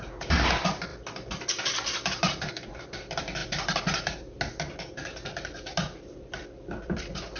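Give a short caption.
A bundle of wooden sticks stirring thick, long-settled paint in a metal paint can: continuous wet scraping with many small clicks and knocks as the sticks rub the bottom and walls of the can.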